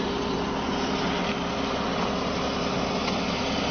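A vehicle engine running steadily, an even hum with a few held tones and no change in speed.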